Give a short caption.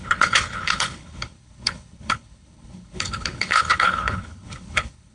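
A plastic Plarail toy train car being handled and turned over in the fingers.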